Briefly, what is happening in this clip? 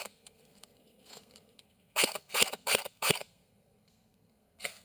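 Echo1 SG-1 airsoft electric rifle firing single shots, each a sharp crack.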